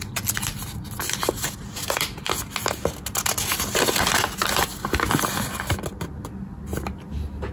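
Thin paper instruction leaflet rustling and crinkling as it is pulled out of a small cardboard box and unfolded by hand: a dense run of crisp crackles, loudest a little past the middle, dying away over the last couple of seconds.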